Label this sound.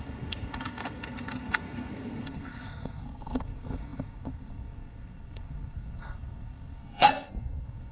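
air rifle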